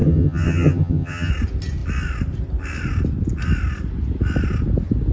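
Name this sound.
bird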